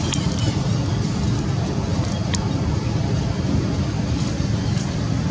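Steady low rumbling background noise, with two short sharp clicks near the start and about two and a half seconds in.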